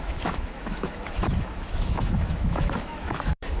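Footsteps of hikers walking down a dry, rocky dirt trail: irregular crunches and scuffs of shoes on loose soil and stones, about one or two a second.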